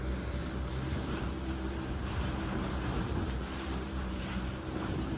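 A small open motorboat's engine running steadily at cruising speed, with wind and water rushing past the hull and spray.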